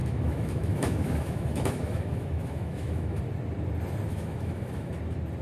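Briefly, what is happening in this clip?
Bus cabin noise while riding in slow traffic: a steady low rumble of engine and road.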